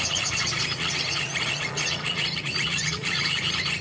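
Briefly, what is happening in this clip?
Many small birds chirping and twittering densely and without a break, over a steady low hum.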